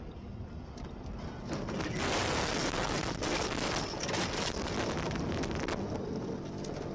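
Car's tyre and road rumble. About one and a half seconds in it gives way to a loud rushing hiss with rapid clatter as the car ploughs into deep snow and snow sprays over the windshield and body. This lasts about four seconds, then settles back to a rumble.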